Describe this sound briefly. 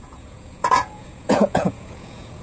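Eating sounds of a person chewing raw beef.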